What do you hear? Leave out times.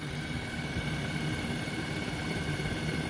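Electric drill spinning a fabricated steel 12-valve Cummins crank pulley past a crankshaft sensor, whining at steady speed.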